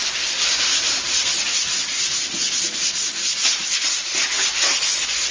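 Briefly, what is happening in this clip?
Hand sanding a wooden desk top with a Mirka Goldflex Soft P180 foam-backed sanding pad.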